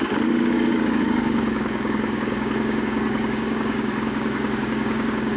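Motorcycle engine just started: it catches, runs briefly at higher revs for about a second, then settles into a steady idle.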